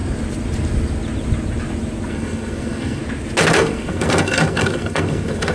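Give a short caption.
Pieces of native copper being handled on a metal mesh sifting screen.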